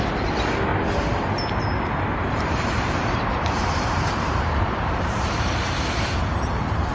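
Steady low rumble of distant city traffic, even throughout with no distinct events.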